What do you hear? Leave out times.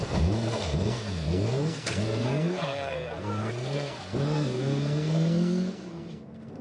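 Classic Ford Escort rally car's engine revving hard on a gravel stage, the revs climbing and dropping sharply several times in quick succession as the driver works the throttle and gears through the corner.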